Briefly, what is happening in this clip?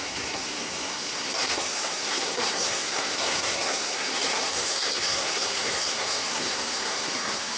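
Motorized Lego trains running on plastic Lego track: a steady whirring rumble with wheels clicking over the track joints.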